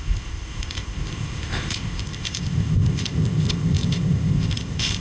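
Gear Shift geared twisty puzzle being twisted by hand to scramble it. Its plastic pieces and gears give sharp, irregular clicks and rattles, over a low steady hum that grows louder about halfway through.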